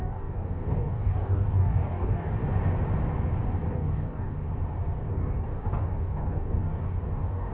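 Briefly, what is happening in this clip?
Duronto Express passenger train running at high speed: a steady rumble of the wheels on the rails that swells a little now and then, with a few sharp clicks. Heard from on board the train.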